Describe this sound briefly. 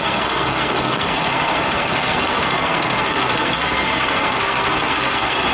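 City bus running, heard from inside the cabin.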